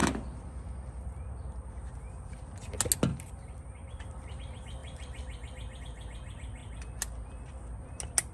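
A bird trilling, a quick run of evenly spaced high notes about halfway through, over a steady low hum. A few sharp knocks and crackles come through, the loudest right at the start and about three seconds in.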